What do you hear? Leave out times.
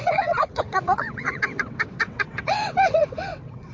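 Children and adults laughing and shrieking in quick runs of high, bouncing calls, with quick splashes of thrown water.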